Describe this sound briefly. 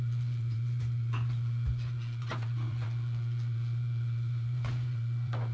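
A steady low electric motor hum, with vinyl panels being handled over it.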